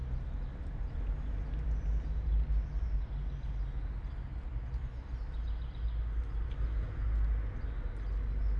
all the mornings of the ... - jun 14 2013 friday 07:07
Maribor, Slovenia